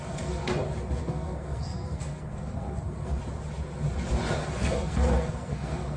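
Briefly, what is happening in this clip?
Soft rustling of a jacket being tugged and adjusted, with a few faint knocks and a low room hum.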